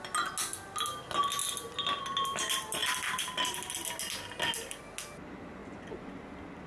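Ice cubes dropped one after another into a glass of iced americano, clinking against the glass, which rings between the hits. The clinking stops about five seconds in.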